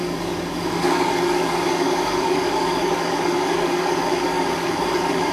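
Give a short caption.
Schaublin 102VM lathe running steadily while a carbide insert tool takes a test turning cut on a steel shaft.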